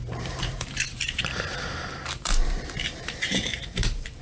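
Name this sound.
card pack wrapper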